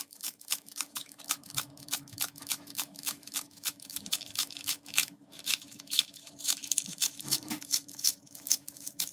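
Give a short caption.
Double-bladed kitchen scissors snipping green onion into a stainless steel pot.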